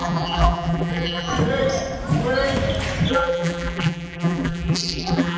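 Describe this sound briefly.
Basketball dribbled on a hardwood gym floor, a run of short thumps, with players' and spectators' voices in the echoing gym.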